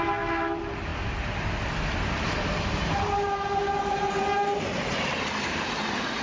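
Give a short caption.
WDM2A diesel-electric locomotive with an ALCO 16-cylinder engine, sounding its horn in several blasts on two notes as it approaches at speed.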